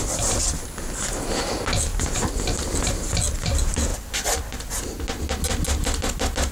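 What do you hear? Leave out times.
Derwent Graphitone water-soluble graphite stick scraping and rubbing across smooth drawing paper, laying down hatched tone.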